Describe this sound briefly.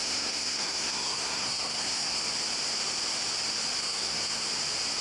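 Steady background hiss with a faint low hum.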